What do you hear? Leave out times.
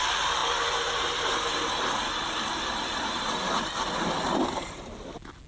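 Ice auger boring a hole through the lake ice.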